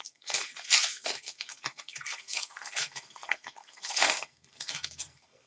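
Trading-card pack being opened and its cards handled: irregular crinkling and rustling of the wrapper and card stock, in quick small crackles that thin out near the end.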